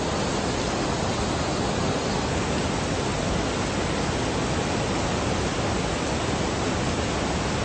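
Heavy rain pouring steadily onto trees and waterlogged ground: a dense, even hiss that holds at one level.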